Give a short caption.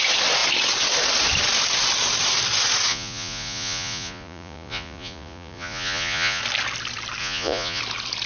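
Kitchen liquid sounds: thick sauce and marinade being ladled and poured into steel pans, with clinks of utensils on metal.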